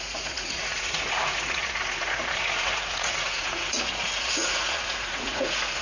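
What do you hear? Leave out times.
Marinated chicken pieces sizzling in a hot wok as they are turned with metal tongs.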